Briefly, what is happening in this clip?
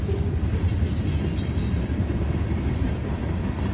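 Canadian Pacific freight cars rolling past at a grade crossing: a steady rumble and clickety-clack of steel wheels over the rail joints, with a few brief sharper high sounds.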